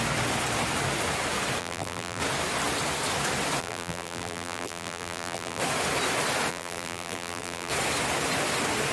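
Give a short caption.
Heavy typhoon rain falling steadily, an even hiss of rain on the ground and foliage.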